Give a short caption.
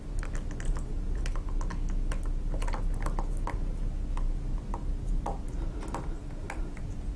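Thick plaster slurry pouring from a plastic bucket into an alginate mould.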